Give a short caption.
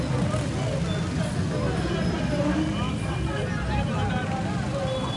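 Many people talking at once over a steady low rumble of street noise.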